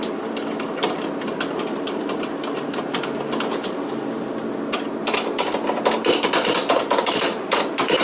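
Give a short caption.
Typing on a Corsair Strafe RGB MK2 mechanical keyboard with Cherry MX Silent linear switches: quiet but not fully silent key presses.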